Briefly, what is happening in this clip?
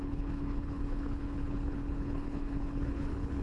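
Royal Enfield Himalayan's single-cylinder engine running steadily at full throttle while climbing a hill at highway speed, under heavy load and just holding about 60 mph. Wind and road rumble run underneath the engine's even drone.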